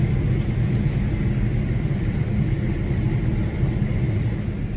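Steady cabin rumble of a Boeing 787 Dreamliner on final approach: engine and airflow noise heard from inside the cabin, with a faint steady whine above it.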